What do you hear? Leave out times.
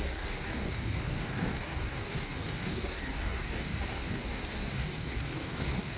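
Boeing Stearman biplane in steady cruise flight, heard from its open cockpit: the radial engine and propeller running evenly under heavy wind rush, with a faint high whine held throughout.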